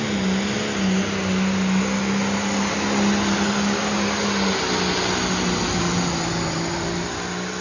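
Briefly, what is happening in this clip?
Turbocharged diesel pulling tractor at full throttle, dragging a weight-transfer sled.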